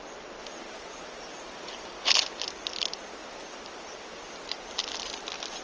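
A steady faint hiss with a few short rustles and scrapes: the loudest about two seconds in, a couple more around three seconds, and a quick run of small ones near the end.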